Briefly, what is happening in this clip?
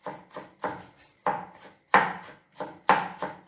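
Cleaver chopping food on a plastic cutting board.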